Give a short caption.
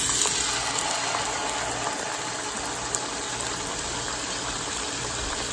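Mung kavum deep-frying in hot coconut oil.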